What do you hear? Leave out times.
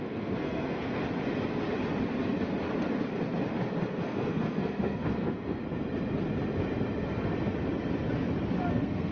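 Freight train of empty steel flat wagons rolling past at a steady pace.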